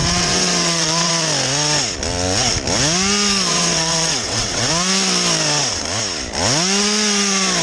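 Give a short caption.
Petrol chainsaw worked in repeated short bursts.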